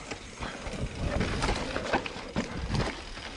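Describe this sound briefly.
Mountain bike riding over rough dirt trail: tyres crunching and the bike clattering with frequent sharp knocks and rattles, with wind rumbling on the action-camera microphone.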